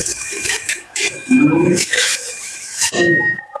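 Hands cleaning raw sardines at a stainless-steel sink: several short wet clicks and squishes, with a brief voice about halfway through.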